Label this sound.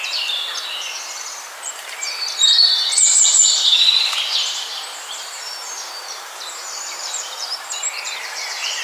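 bird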